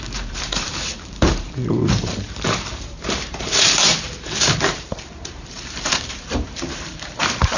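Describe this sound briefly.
Plastic bubble wrap rustling and crinkling in irregular bursts as bottles are wrapped and set into a cardboard box, with a few short knocks.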